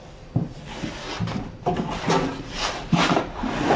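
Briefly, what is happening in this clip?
A heavy metal-cased inverter being shifted and tilted in its cardboard box: cardboard scraping and rustling, with several dull knocks as the unit bumps against the box.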